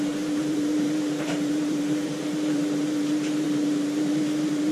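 Steady electrical hum of a running appliance, with a couple of faint soft sounds from a wire whisk stirring a liquid mixture in a metal pot.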